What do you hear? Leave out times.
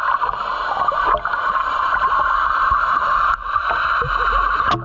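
Muffled underwater sound in a swimming pool, heard through a submerged camera.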